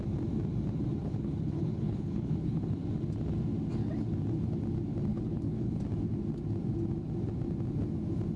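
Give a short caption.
Boeing 777-300ER's GE90-115B engines at takeoff thrust, heard inside the cabin as a steady loud noise through the takeoff roll and liftoff.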